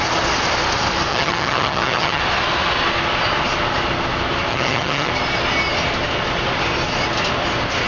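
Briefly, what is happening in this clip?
Inside a LiAZ-5256.13 bus driving at highway speed: a steady drone of engine, tyre and road noise that holds evenly throughout.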